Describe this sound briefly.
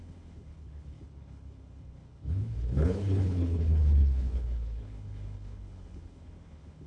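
Jeep JK Wrangler engine heard through a dual-exit, straight-through sports rear muffler. First it accelerates.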